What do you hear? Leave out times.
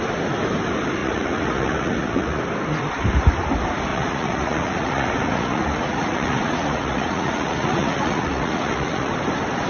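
Fast, shallow river rushing over rocks in a steady wash of water noise that grows gradually louder.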